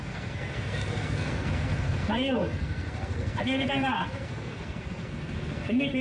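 A low, steady rumble of street traffic, with a man's voice briefly heard twice near the middle.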